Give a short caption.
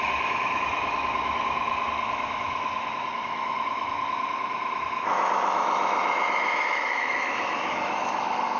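Radio-controlled scale heavy-haulage truck driving, with a steady motor and engine-like running sound and a wavering whine.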